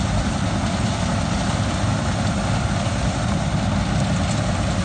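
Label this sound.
combine harvester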